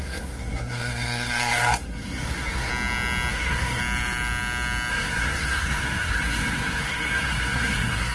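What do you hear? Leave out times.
Cordless electric beard trimmers buzzing steadily while detailing a beard line.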